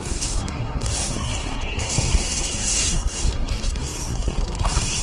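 Shimano Stradic FL 1000HG spinning reel being cranked, its gears whirring in stretches broken by brief pauses, as line is wound in on a hooked fish.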